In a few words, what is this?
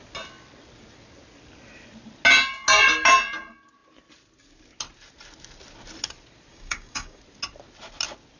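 cooking pot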